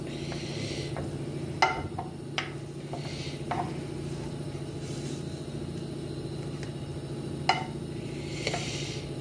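A steady low kitchen-appliance hum, with a few light clinks of crockery and utensils and two brief rustles as a roast chicken on a plate is handled with an oven glove.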